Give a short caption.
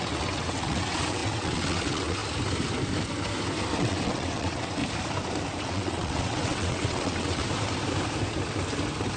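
Shoal of fish thrashing and splashing in a purse seine hauled up against a boat's hull, a steady rush of churning water with a low rumble underneath.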